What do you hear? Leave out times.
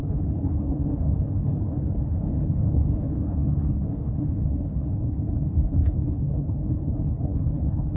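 Steady low road and engine rumble inside the cabin of a moving car.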